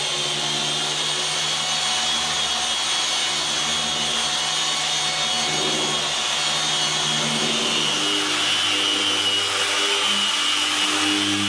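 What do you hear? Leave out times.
Rupes dual-action polisher running on car paint with a microfibre cutting pad during the cutting stage of a paint correction.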